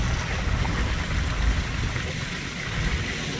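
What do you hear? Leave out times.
Road rumble of a moving vehicle with wind buffeting the microphone, a steady low noise that swells and dips.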